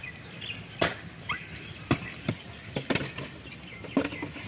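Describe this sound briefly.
Axe chopping dry, rotten logs.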